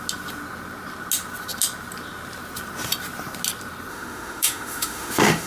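Light metallic clicks and clinks of a tool working the pulley screw on a vintage Sachs Huret rear derailleur cage, scattered irregularly, with one louder metal clatter shortly before the end.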